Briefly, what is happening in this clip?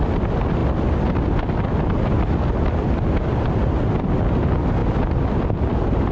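Steady rush of wind and road noise from a car travelling at expressway speed, with no engine note standing out and no breaks.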